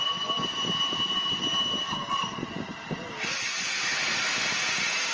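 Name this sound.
steam locomotive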